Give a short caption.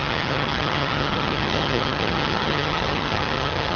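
Diesel engine of a classic long-hood semi tractor running as the truck pulls past and drives away, a steady low rumble.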